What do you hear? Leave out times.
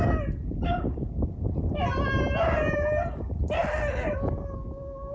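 A pack of beagles baying while running a rabbit, giving long drawn-out howling notes one after another, sometimes overlapping.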